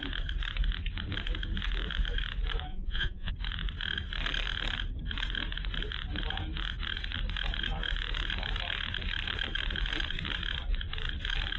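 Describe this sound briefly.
Steady engine and road rumble of a moving car, picked up inside the cabin by a dashcam's microphone, with a constant high hiss over it.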